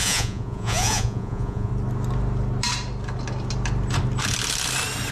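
Cordless power tool whirring in short runs as it spins out the 10 mm transmission pan bolts: one near the start, a short one about a second in, and a longer one around four and a half seconds. A sharp click just before three seconds, over a steady low hum.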